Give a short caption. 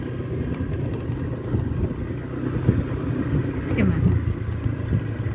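Motorcycle engine running steadily as the bike is ridden over a rough dirt track.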